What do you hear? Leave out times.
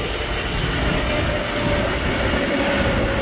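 Jet airliner passing low overhead.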